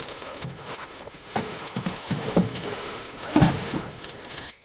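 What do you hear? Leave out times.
A bunch of keys jangling and clicking, with rustling handling noise.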